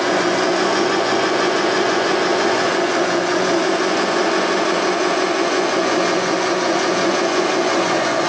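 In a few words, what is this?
RC wheel loader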